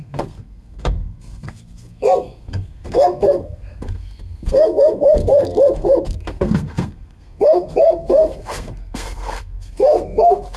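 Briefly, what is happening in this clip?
A dog barking in repeated bouts of two to five quick barks, with light scraping and tapping between them.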